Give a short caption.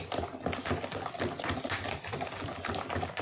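Wire whisk beating a liquid cake batter in a plastic bowl: quick, irregular clicking and tapping of the wires against the bowl.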